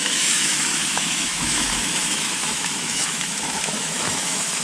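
Meat patties sizzling on a Char-Broil propane gas grill, a steady hiss with the burner flames underneath.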